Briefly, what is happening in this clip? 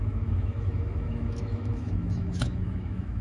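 Light clicks and taps of two plastic brake light switches being handled, a few sharp ones standing out, over a steady low background rumble.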